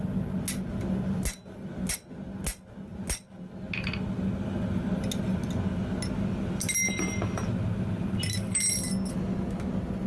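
Hand hammer striking a steel punch set inside a wrapped iron candle-cup coil on an anvil: five sharp metallic blows about two-thirds of a second apart, tightening the cold wrap. Then a few ringing metal-on-metal clinks as the hammer and iron piece are handled on the anvil.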